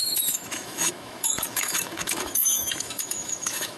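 Scattered light metal clinks and pings, a few with a short high ring, as gloved hands handle a 36-volt e-bike rear hub motor with its freewheel cassette clamped in a vise.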